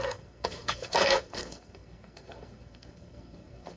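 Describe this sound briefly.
Handling noise.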